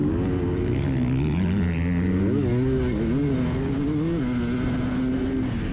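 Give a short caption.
Two-stroke dirt bike engine at race pace, heard from on the bike, its pitch climbing and dropping again and again as the rider accelerates, shifts and rolls off through the course.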